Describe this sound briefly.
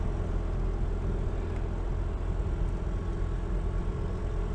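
Small boat's outboard motor running steadily at low speed: a constant low rumble.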